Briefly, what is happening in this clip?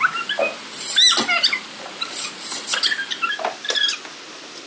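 Straw bedding rustling and crackling in irregular, scratchy bursts as a horse stall is mucked out with a fork.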